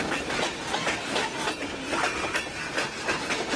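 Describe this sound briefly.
Freight train cars, covered hoppers and tank cars, rolling past, their steel wheels clicking over the rail joints in a steady, unbroken clatter over the rumble of the train.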